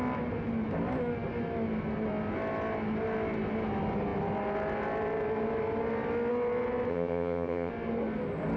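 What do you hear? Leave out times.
GT3 race car engine heard from inside the cockpit, revving hard through the gears.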